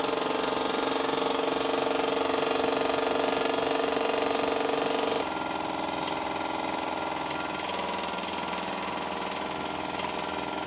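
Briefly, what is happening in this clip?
Mamod model steam tractor's small steam engine running at a steady fast speed.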